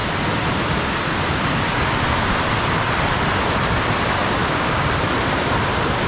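Steady rush of a mountain stream flowing over rocks: an even, unbroken water noise.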